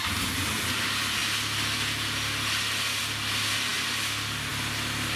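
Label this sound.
motorcycle engine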